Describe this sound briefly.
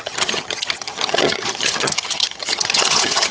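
Clear plastic bag crinkling and crackling in irregular bursts as it is cut open with scissors and handled.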